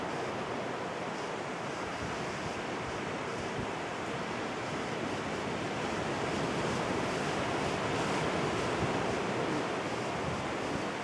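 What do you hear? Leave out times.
Small ocean waves breaking and washing up a sandy beach.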